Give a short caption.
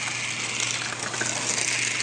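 Small battery-powered toy car running along a flexible plastic track, its tiny electric motor and wheels giving a steady high whir.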